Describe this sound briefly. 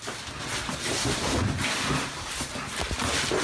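Footsteps and a handheld phone rubbing against clothing.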